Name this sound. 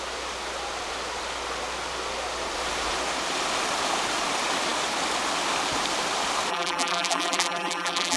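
stream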